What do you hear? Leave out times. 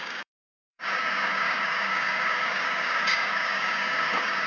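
HO scale model train, an NS GP38-2 locomotive switching boxcars, rolling along the track with a steady whirring hiss from the motor and the wheels on the rails.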